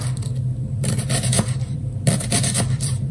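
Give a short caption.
Kitchen knife chopping an onion on a wooden cutting board.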